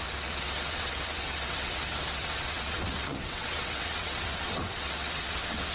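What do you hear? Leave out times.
2012 Cadillac SRX's 3.6 V6 idling steadily while warming up after an overnight cold start.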